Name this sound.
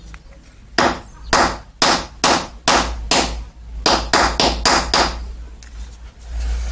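knife chopping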